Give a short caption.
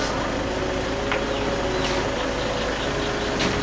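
Outdoor bustle of voices with a car engine idling, under a held, wavering tone, broken by several sharp knocks.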